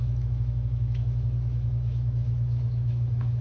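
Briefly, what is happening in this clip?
Scattered small clicks and chewing sounds of someone eating cold fried chicken with chopsticks, over a steady low hum that is the loudest sound throughout.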